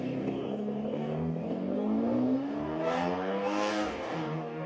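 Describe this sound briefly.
Ferrari 599's V12 engine running low in traffic.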